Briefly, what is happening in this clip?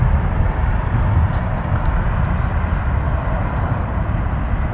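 Outdoor ambience dominated by a low, uneven rumble of wind on the camera microphone, with no clear event standing out.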